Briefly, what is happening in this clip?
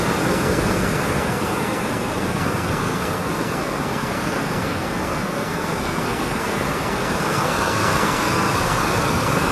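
Ocean surf.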